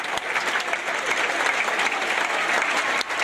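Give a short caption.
Large theatre audience applauding steadily: dense, continuous clapping.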